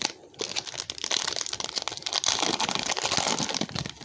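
Plastic trading-card pack wrapper crinkling as it is handled and opened: a few sharp crackles, then from about a second in a dense, continuous crinkling until just before the end.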